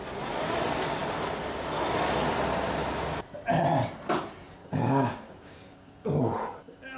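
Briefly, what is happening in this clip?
An air-braked Concept2 rowing machine's flywheel fan rushes steadily and swells with each stroke.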